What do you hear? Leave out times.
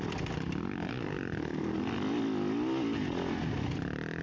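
Yamaha YZ450F dirt bike's four-stroke single-cylinder engine running hard, its pitch rising and falling continuously as the throttle opens and closes.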